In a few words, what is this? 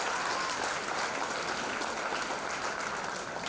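applause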